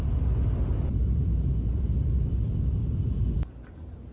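Loud, low rumble of a Shinkansen bullet train in motion. It cuts off abruptly about three seconds in, leaving a much quieter background.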